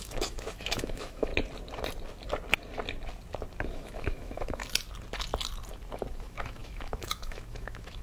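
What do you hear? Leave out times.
A person biting into and chewing a crispy browned piece of food close to a clip-on microphone: repeated sharp crunches and wet chewing sounds throughout.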